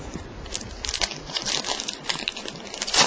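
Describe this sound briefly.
Clear plastic wrapper of a football trading-card pack being torn open and crinkled by hand.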